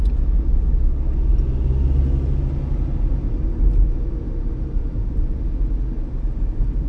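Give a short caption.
A car on the move: a steady low rumble of engine and road noise.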